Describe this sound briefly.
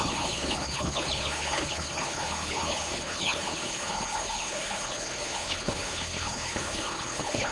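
Chickens clucking and calling with short, high, repeated notes scattered throughout, over a steady high-pitched background tone.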